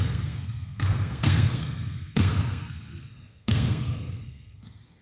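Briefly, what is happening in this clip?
A basketball bouncing on a hardwood gym floor: about ten irregular hard thuds, each trailing off in a long echo through the large empty hall.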